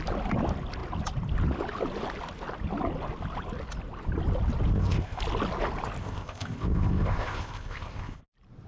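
Wind buffeting the microphone, with scattered light knocks and clicks. Near the end it cuts off abruptly and comes back quieter.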